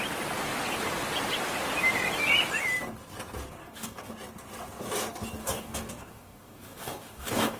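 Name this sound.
stream, snow shovel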